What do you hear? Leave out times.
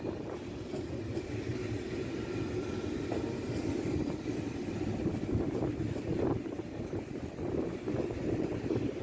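Italo high-speed electric trainset running past at close range.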